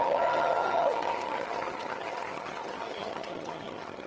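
Audience applauding, with a few voices calling out near the start; the clapping is loudest at first and slowly dies down.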